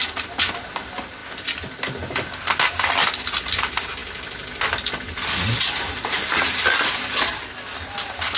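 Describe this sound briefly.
Knife cutting a sheet of LCD polarizer film laid on foam: scattered clicks and taps from the blade and sheet being handled.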